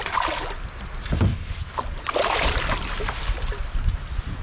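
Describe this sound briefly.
Wind buffeting the microphone over small waves lapping at a kayak's hull.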